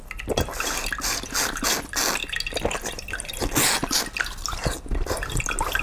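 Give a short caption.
Mouth sounds of eating slushy ice from a frozen plastic water bottle: wet sucking and slurping with dense small crackles and clicks of soft ice, and a few sharper snaps as pieces are bitten.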